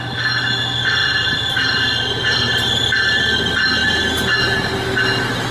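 SMART diesel multiple-unit passenger train pulling into a station platform. It runs with a steady low hum and high tones that pulse about every two-thirds of a second, starting a moment in, with a few sharp clicks.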